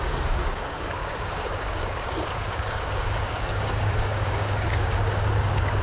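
Small creek running, a steady gentle burble of water.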